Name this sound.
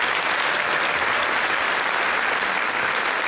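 audience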